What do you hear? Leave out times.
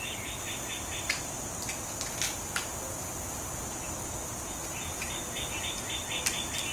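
Outdoor backyard ambience: a steady high-pitched insect hum.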